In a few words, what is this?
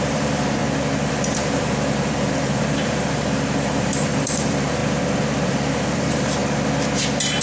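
metal clinks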